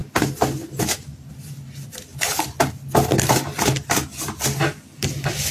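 A deck of reading cards being shuffled and pulled by hand: irregular crisp snaps and taps of the cards, coming thick about the middle.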